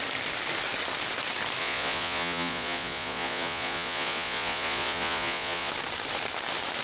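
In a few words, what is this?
rain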